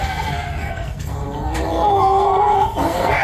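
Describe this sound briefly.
Sheep bleating: four drawn-out, wavering bleats.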